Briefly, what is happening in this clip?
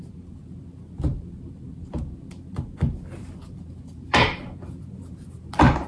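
A tarot deck handled and shuffled by hand.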